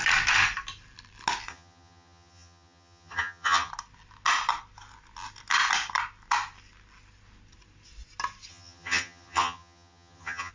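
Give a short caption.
Large plastic Lego bricks being handled and pressed together: bursts of hard plastic clicking and clattering, separated by short pauses.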